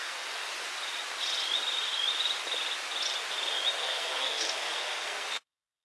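Outdoor forest ambience: a steady hiss with an insect's high, wavering trill over it, cutting off suddenly near the end.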